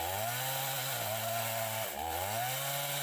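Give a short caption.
Two-stroke chainsaw cutting into a large tree trunk.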